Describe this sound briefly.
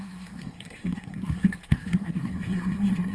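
Scuba diver's breathing through a regulator heard underwater.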